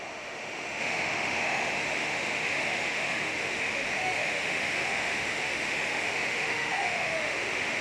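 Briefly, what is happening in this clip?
Waterfall: a steady, even rush of falling water.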